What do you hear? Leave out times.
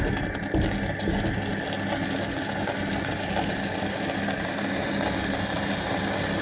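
Eggs and feta sizzling in oil in a stainless steel pot, a steady hiss, while a wooden spoon stirs them.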